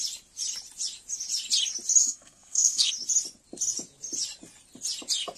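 Small birds chirping in a rapid, continuous run of short high-pitched calls, with a string of soft clicks in the second half.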